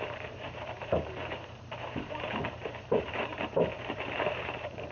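Plastic packaging rustling and crinkling as it is handled, with a few sharp thumps about one, three and four seconds in.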